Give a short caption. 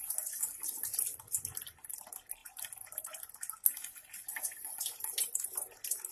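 A thin stream of water pouring and splashing steadily into a small plastic tub, with a few soft low thumps now and then.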